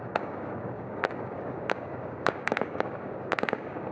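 Small-arms gunfire during an infantry assault: single sharp shots at first, then quick clusters of shots that come faster from about two and a half seconds in. Underneath runs a steady engine noise from the tank.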